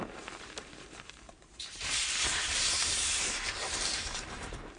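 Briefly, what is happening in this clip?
Hands crushing and crumbling soft reformed blocks of gym chalk in loose chalk powder, giving irregular crunching and crackling with many small clicks.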